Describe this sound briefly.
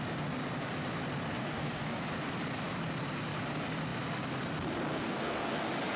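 The two jet engines of Hot Streak II, a jet-powered 1957 Chevy truck, run with a steady high turbine whine over a heavy rumble.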